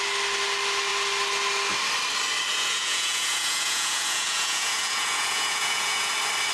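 Flow bench vacuum motors running with a steady whine and rush of air. About one and a half seconds in, a second motor switches on and spins up, its whine rising and settling, to bring the test pressure back up as flow through the exhaust port increases at 0.300 in valve lift.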